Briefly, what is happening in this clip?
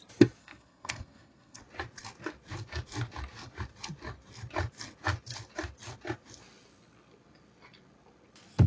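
Kitchen handling sounds of a wooden rolling pin and hands working a sheet of puff pastry on a plastic cutting board.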